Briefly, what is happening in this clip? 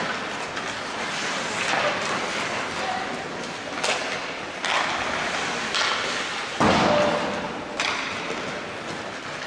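Ice hockey play: skates scraping the ice, clacks of sticks and puck, and heavy thuds against the boards.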